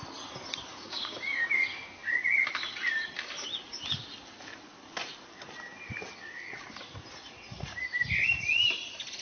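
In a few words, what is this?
bird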